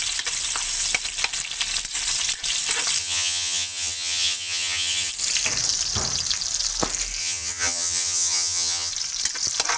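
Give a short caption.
Garlic sizzling in hot oil in a steel wok, stirred with a metal spatula that scrapes and clicks against the pan.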